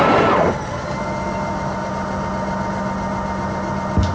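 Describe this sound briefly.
Breville Oracle Touch's built-in conical burr grinder running loud and steady with a wavering whine, grinding coffee at grind setting 15.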